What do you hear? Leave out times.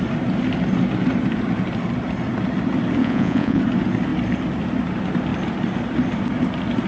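A train running on rails.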